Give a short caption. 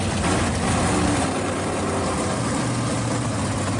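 V8 engine of a Chevy Vega wagon drag car running steadily as the car rolls forward.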